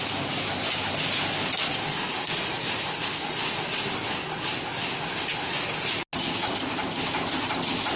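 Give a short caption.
Automated circuit-board assembly machine running: a dense, fast mechanical clatter over a steady hiss.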